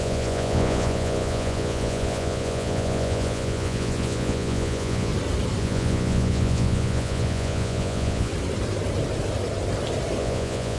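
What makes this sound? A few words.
thunderstorm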